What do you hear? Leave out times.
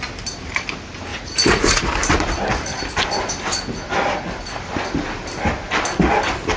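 A dog whining and whimpering, with scattered clicks and knocks.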